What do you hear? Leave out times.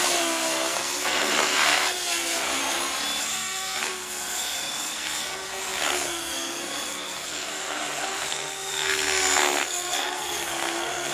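Model helicopter in flight: the motor and rotor run with a steady high whine.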